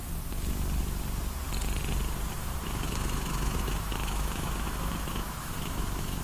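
Scottish Straight cat purring steadily, close-miked by a lavalier microphone right beside it.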